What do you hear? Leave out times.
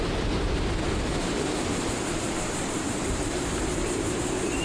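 Hurricane wind blowing.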